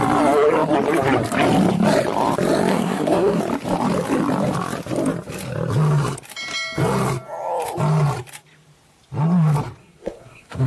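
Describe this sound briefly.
Lions snarling and roaring as they fight.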